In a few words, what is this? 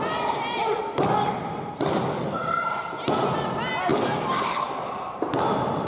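wrestling ring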